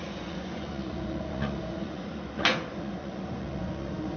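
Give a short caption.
Komatsu PC200LC hydraulic excavator working soil, its diesel engine running steadily under load.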